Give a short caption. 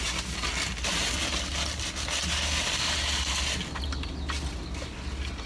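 Paper wrapper crinkling and rustling as a burrito is handled and re-wrapped, with chewing in between, over a low steady rumble.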